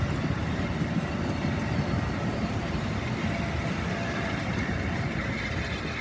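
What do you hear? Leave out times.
Amtrak passenger train rolling past at close range.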